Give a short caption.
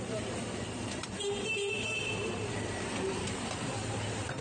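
Busy street traffic: a car passes close by and a vehicle horn toots a few times.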